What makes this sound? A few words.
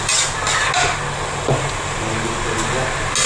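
spatula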